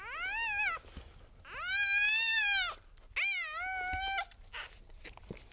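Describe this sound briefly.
Newborn Siberian husky puppy crying.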